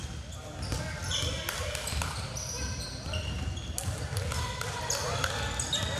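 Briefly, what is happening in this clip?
A basketball being dribbled on a hardwood court: repeated sharp bounces throughout, with players' indistinct shouts and calls over them.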